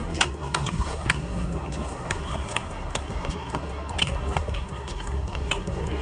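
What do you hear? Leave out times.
Close-miked chewing and mouth smacking with many short sharp clicks, from eating rice, fried chicken and fried catfish with raw cabbage by hand. A steady low hum runs underneath.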